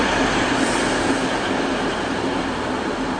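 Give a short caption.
DB class 612 diesel multiple unit passing.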